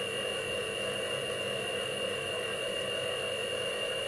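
Mini milling machine running with no load, its spindle turning on newly fitted, preloaded tapered roller bearings. It makes a steady hum with a steady high tone above it.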